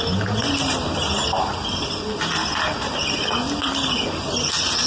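Pigeon or dove cooing: a few low, arching coos spaced a second or more apart, with faint high chirps from caged budgerigars.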